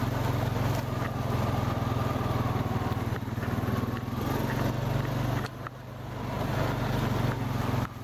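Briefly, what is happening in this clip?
Honda Rancher ATV's single-cylinder engine running under load while riding.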